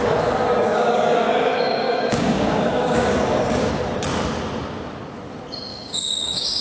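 Echoing gym sound of a basketball game: indistinct player voices and a basketball bouncing a few times on the wooden floor. High sneaker squeaks on the court come near the end.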